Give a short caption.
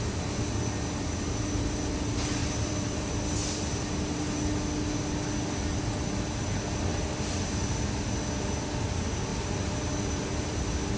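Textile finishing machinery running steadily: a loud, even machine noise with a constant hum and a thin high whine, and a few faint clicks.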